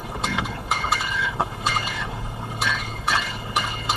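Loose metal objects clinking and rattling inside a 4x4 on a rough trail: a run of sharp clinks, each with a brief ring, in two clusters. Under them is a steady low engine hum.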